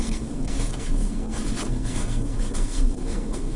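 Felt-tip marker writing on chart paper: a quick run of short rubbing strokes, several a second.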